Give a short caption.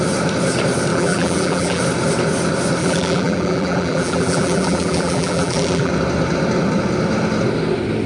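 Engine sound module on a 1/16 MN D90 RC crawler, its small speaker playing a simulated truck engine running steadily.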